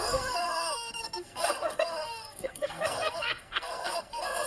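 Rubber chicken dog toy squawking and squealing in a string of short bursts as a dog bites and squeezes it, with one longer held squeal in the first half.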